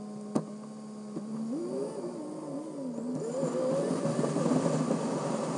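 Car engine idling steadily, then accelerating away, its pitch rising and dropping back several times as it picks up speed, heard from a camera on the front grille with wind and road noise building. A single sharp click just under half a second in.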